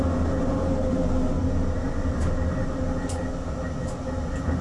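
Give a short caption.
Oslo SL95 tram running on its rails.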